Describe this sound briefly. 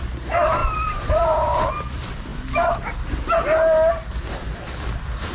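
Beagle hounds baying on a rabbit hunt: a string of about six high, drawn-out yelping calls.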